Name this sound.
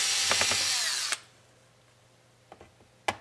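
electric screwdriver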